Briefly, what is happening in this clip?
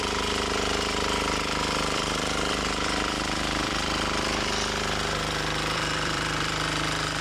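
Bolat Atom 7 HP single-cylinder diesel rotary tiller running steadily under load, its engine knocking as the tines churn through never-ploughed ground.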